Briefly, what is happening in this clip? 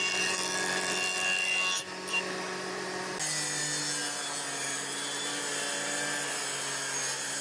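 Table saw ripping old reclaimed wooden boards.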